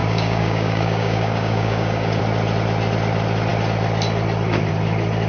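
Steady low hum of a running motor, with a few faint metallic clicks.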